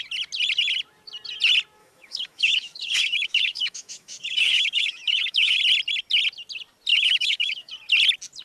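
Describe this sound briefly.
A group of budgerigars chirping and chattering: short, bright calls in quick irregular runs with brief pauses between.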